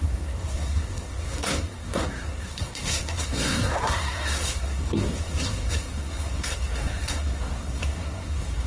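Handling noise from work on a car door: a few sharp clicks and knocks, the loudest about halfway through, and a brief scraping rustle just before it, over a steady low hum.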